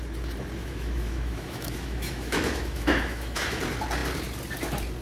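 A plastic food bag rustling and crinkling in a few bursts while shrimp and corn in sauce are handled inside it, over a steady low hum.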